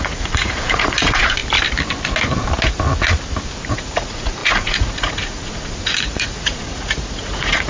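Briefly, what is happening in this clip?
Hard plastic parts of a transforming toy robot (a Power Rangers Megazord) clicking, snapping and scraping as they are handled and folded into place: irregular sharp clicks throughout, with short bouts of scraping.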